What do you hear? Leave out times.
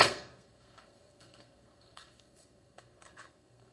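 Small objects being handled: scattered clicks, light clatter and rustling.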